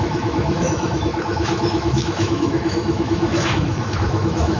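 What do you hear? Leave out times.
A steady mechanical drone with a fast, even pulse, like a running engine or machine, goes on throughout. Scattered small clicks and scrapes from a screwdriver working the fairing bolts sound over it.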